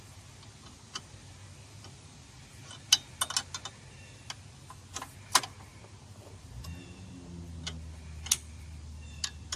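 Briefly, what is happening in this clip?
Ratcheting combination wrench clicking in short irregular runs, with metal tapping, as nuts on a tractor's pedal linkage bracket are tightened.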